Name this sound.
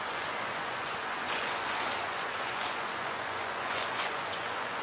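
bird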